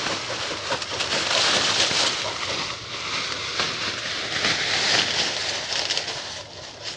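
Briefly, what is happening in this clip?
Leaves and brush rustling and scraping against a moving person, with a few small crackles of twigs underfoot.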